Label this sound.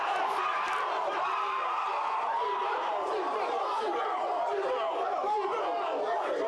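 group shouting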